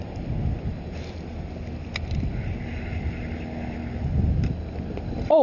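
Low, steady wind rumble on the microphone of a camera on a kayak, swelling for a moment near the end, with a single sharp click about one and a half seconds in.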